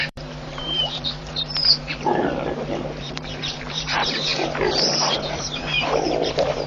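A herd of African elephants at a waterhole making rough, growling calls that come and go from about two seconds in. Birds chirp briefly here and there over a steady electrical hum.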